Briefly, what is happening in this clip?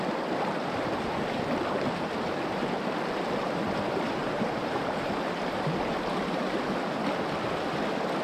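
Rushing water of river rapids.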